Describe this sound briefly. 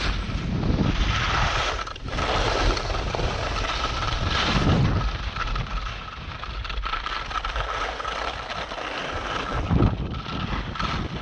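Wind rushing over the microphone of a camera worn by a downhill skier, mixed with the hiss and scrape of skis running over firm snow. It rises and falls in repeated surges, with a faint steady whistle running through it.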